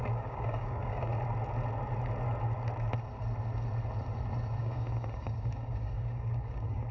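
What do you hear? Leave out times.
Bicycle riding, heard through a handlebar-mounted camera.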